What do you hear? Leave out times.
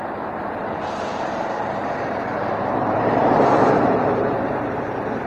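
Outdoor street recording played back.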